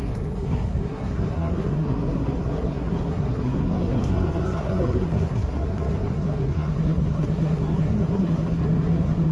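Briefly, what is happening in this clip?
Diesel engine of an Alexander Dennis Enviro300 single-deck bus running, heard inside the passenger saloon as a steady drone with a strong hum.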